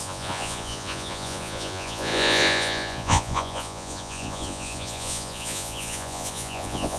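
A single louder animal call, about half a second long, about two seconds in, over faint short high chirps. A sharp knock about a second later.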